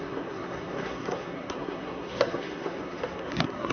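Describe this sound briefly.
Wooden spatula stirring paneer bhurji in a pressure cooker pan, with scattered sharp knocks and scrapes of the spatula against the pan over a steady soft hiss of the cooking food.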